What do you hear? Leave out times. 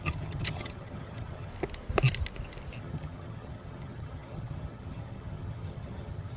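A steady chorus of crickets chirping in an even, rapid pulse.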